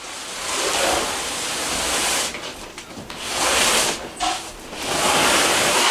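A heavy cardboard box being shoved across a floor: a rough scraping noise that comes in three swells, each a second or two long.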